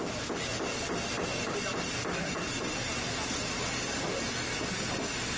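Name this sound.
knocking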